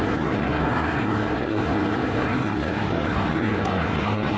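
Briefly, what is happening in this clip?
Bus-stand traffic.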